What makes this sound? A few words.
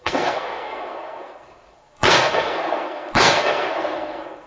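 gunshot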